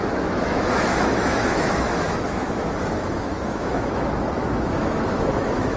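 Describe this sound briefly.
Container freight train's loaded flat wagons rolling past on the rails, a steady rumble of wheels on track.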